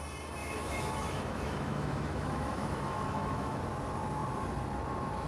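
Steady mechanical rumble with a faint hum, even in level.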